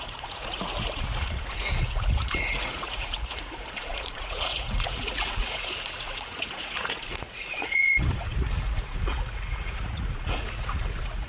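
Seawater sloshing and splashing, with wind rumbling on the microphone. There is a sharp knock about seven and a half seconds in, after which the wind rumble grows stronger.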